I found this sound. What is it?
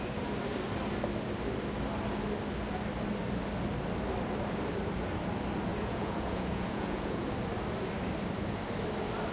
Ambience and walla from a Medellin's metro station with frequent trains passing by Quad. Recorded with Zoom H3-VR.